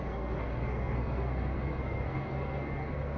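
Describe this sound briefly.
EMD two-stroke diesel engine of 81 class locomotive 8168 running, with a steady high whine over the low engine note.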